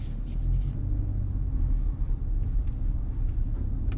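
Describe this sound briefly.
Car driving slowly.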